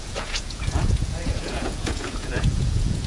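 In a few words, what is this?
voices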